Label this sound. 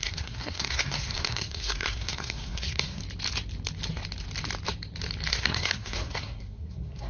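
card pack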